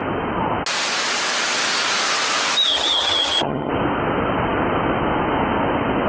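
Steady hiss of noise. About half a second in, a brighter, wider hiss cuts in, with a short warbling chirp near its end, and it cuts off suddenly about three seconds later.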